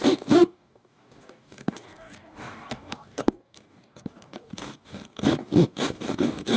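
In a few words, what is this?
knife cutting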